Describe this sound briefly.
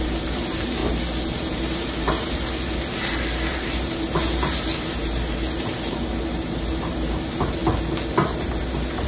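Eggs sizzling faintly in a frying pan.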